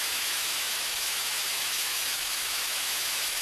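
A steady, loud rushing hiss with no pitch and no breaks, cutting off abruptly just before the end.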